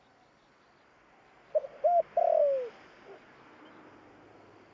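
Spotted dove cooing: one phrase about two seconds in, a short note, an arched note, then a longer note that falls away at its end.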